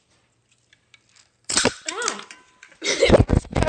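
A sharp smack as a toy slingshot is fired, a little under two seconds in, followed by a short voiced exclamation, then a louder jumble of knocks about a second later.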